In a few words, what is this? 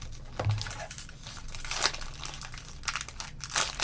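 foil wrapper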